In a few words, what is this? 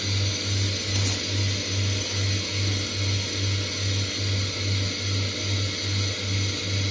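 running tap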